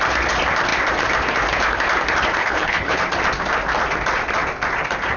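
Audience applauding: many hands clapping densely, thinning out near the end.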